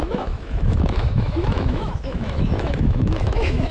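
Horses walking on a dirt and gravel track, their hooves clip-clopping at an unhurried walk.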